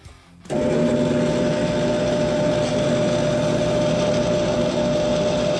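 Drill press starting about half a second in and running steadily, its bit cutting into a steel hex nut on a threaded rod. A constant motor tone runs through the sound.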